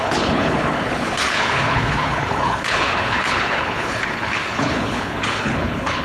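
Youth ice hockey play in an arena: irregular knocks and thuds of sticks, puck and players against the boards, about six over a few seconds, over a steady rink background noise.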